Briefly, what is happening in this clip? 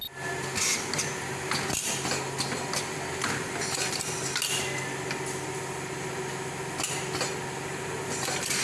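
Automatic ultrasonic breathing-valve welding machine for folding respirator masks running: a steady mechanical din with a low hum and frequent metallic clacks from its moving parts.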